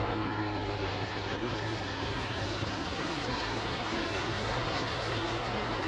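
Racing motorcycle engines running at high revs: a continuous loud drone whose pitches slide up and down.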